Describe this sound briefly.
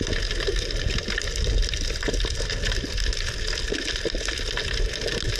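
Underwater reef ambience heard through a submerged camera: a dense, steady crackle of small clicks.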